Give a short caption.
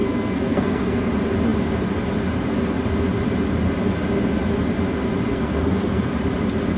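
A fan running with a steady whir and a low hum.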